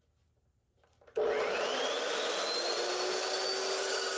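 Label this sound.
chop saw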